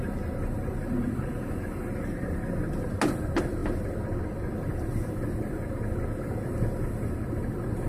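Steady low drone of a truck's engine and road noise heard inside the cab on a mountain descent, with two sharp clicks a third of a second apart about two and a half seconds in.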